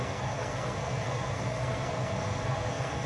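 Pot of rotini pasta at a rolling boil on the stove, a steady bubbling hiss, over a low steady hum.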